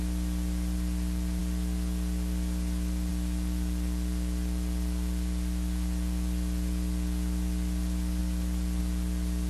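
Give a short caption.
Steady electrical mains hum with a layer of hiss, unchanging, with no other sound: the noise floor of a silent archival film transfer.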